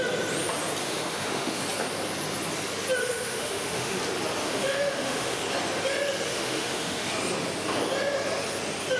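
A pack of electric RC touring cars with 13.5-turn brushless motors racing on a carpet track: a steady whir of motors, gears and tyres, with high whines rising and falling as the cars pass.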